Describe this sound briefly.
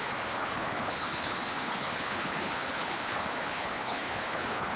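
Outdoor ambience.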